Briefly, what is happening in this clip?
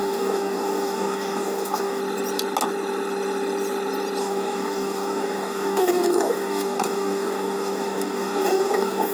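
Steady appliance hum with a level mid-pitched tone, under scattered sharp clicks and knocks from a knife, bowl and calamansi being handled on a kitchen counter.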